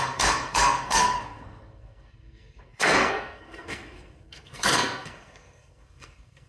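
Air-over-hydraulic pump pulsing in quick strokes that slow and stop about a second in, pressurising a hydraulic ram on a tube-flaring mandrel. Then two short, sharp bursts of noise about two seconds apart, each fading within a second.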